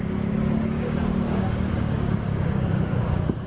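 Street traffic with a steady low engine rumble from a small passenger utility van (multicab) pulling away close by, with motorcycles passing.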